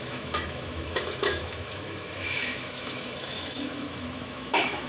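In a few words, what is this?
ladle and pot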